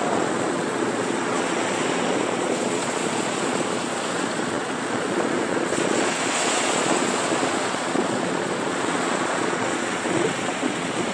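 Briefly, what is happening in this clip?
Small waves breaking and washing up on a sandy Gulf of Mexico beach.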